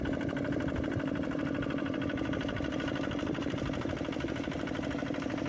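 Kubota RT140 single-cylinder diesel engine of a walking tractor running steadily under load as its cage wheels drag a leveling board through rice-field mud, with an even, rapid chugging.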